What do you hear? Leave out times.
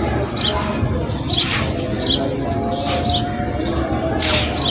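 Dry sand crumbling out of a hand and pouring onto a sandy floor.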